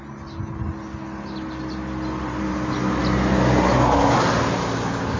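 A motor vehicle driving past close by. Its engine and road noise build up, peak about three and a half seconds in, then fade away.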